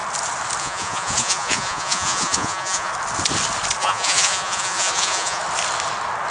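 Footsteps through wet leaf litter and dead grass at the edge of floodwater, with irregular sharp clicks and cracks of twigs, over a steady hiss.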